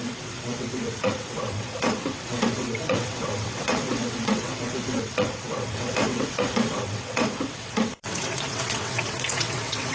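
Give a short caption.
Batter-coated onion pakoras deep-frying in hot oil in a pan.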